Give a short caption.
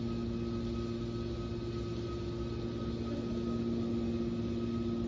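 Hydraulic scrap metal baler's power unit running steadily: an even mechanical hum with a held whine.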